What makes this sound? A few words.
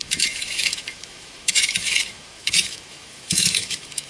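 shovel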